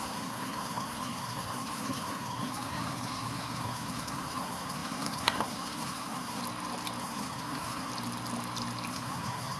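Hydrogen electrolysis cell fizzing steadily with gas bubbles under PWM current, with a steady electrical tone from the cell set by the PWM switching frequency, here about 1000 Hz. A sharp click about five seconds in.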